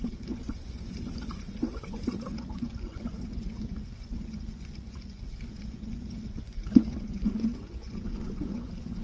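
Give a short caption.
Muffled underwater sound from a camera held under water: a steady low rumble of water movement.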